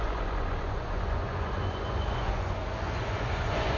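Car driving at low speed: a steady low rumble of engine and tyre noise.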